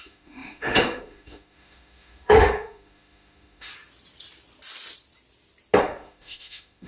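Kitchen handling sounds from a stainless steel mixing bowl and a large mass of bread dough: a few separate knocks and thumps, the loudest about two seconds in, with short rubbing, brushing noises in between.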